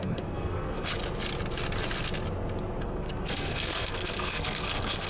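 Paper fast-food wrapper crinkling and rustling in the hands, in irregular crackly bursts that grow busiest in the last couple of seconds.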